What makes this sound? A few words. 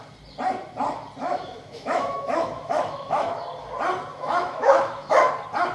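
dog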